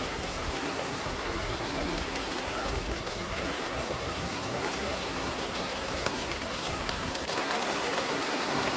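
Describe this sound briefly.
Shallow mountain river running over stones.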